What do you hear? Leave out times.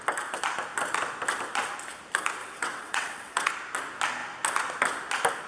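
Table-tennis ball being hit back and forth in a steady rally.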